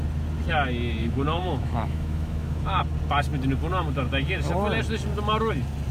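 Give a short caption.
Steady low hum of a car's engine and tyres heard from inside the moving car, with a man's voice talking over it in stretches.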